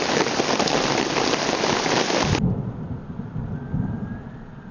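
Heavy rain falling. About two seconds in, the sound cuts abruptly to a low rumble of thunder.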